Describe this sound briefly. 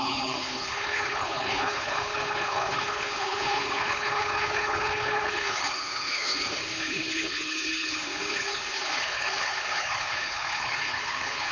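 Huina RC excavator's small electric motors whining as it digs and loads mud, the pitch stepping up and down and cutting in and out as different motors start and stop.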